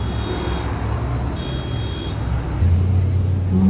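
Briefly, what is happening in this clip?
Ferrari supercar engines accelerating hard at full throttle, one car after another. The engine note climbs in pitch and drops back at each upshift, and changes abruptly between cars.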